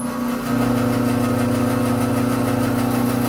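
Laguna 14|12 bandsaw switched on after being rewired for 220 volts: a click of the switch, then the motor comes up to speed within about a second and runs with a steady hum. The quick start-up is the sign of the 220-volt wiring working.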